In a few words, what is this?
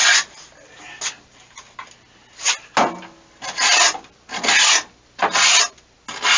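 wire brush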